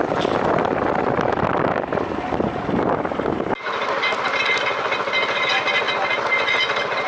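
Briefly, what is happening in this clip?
Rushing wind on the microphone and a running engine while riding along a road.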